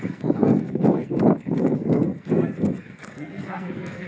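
A person running on a dirt path with rhythmic footfalls, about two strides a second, and hard breathing close to the microphone.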